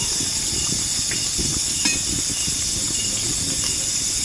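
Oil sizzling steadily as pieces of gaja dough deep-fry in an iron karahi, with one sharp click of the metal slotted spoon against the pan about two seconds in. A faint insect chirp repeats about twice a second behind it.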